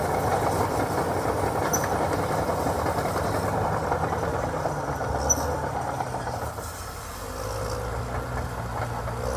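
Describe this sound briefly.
Caterpillar D6T crawler dozer's diesel engine working, with a steady pitch.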